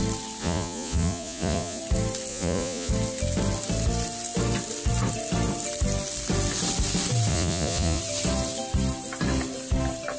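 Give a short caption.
Chopped onion, green pepper and tomato sizzling in hot olive oil in a frying pan, with a wooden spatula scraping through them.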